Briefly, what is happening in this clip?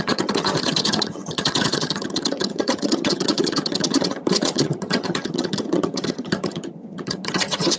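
Metal spoon stirring PVA glue in a glass bowl as the borax activator turns it into slime: rapid, irregular clicking of the spoon against the bowl.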